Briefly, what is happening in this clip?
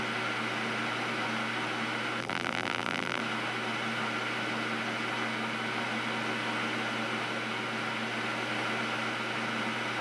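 Metal lathe running steadily while a turning tool takes a cut along 12L14 steel bar stock, bringing it down toward piston size. A steady hum of several held tones over a noisy hiss, unchanging throughout.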